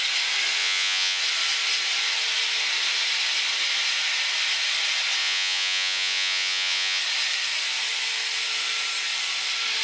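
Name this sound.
angle grinder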